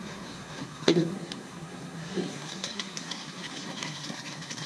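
Liquid being poured from a rectangular metal can, a steady trickling pour, after a sharp knock from the can being handled about a second in.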